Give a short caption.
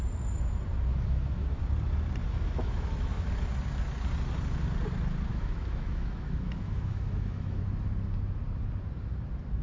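City street traffic: cars passing with a steady low rumble of engines and tyres.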